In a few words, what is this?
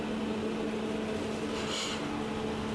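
hum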